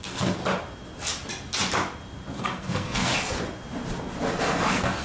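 Cardboard box being opened by hand: the lid and flaps are lifted and slid apart, giving about five short cardboard scrapes and rubs.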